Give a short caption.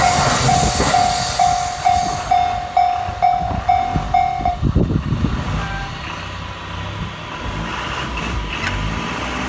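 A JR E217 series electric train passes close by.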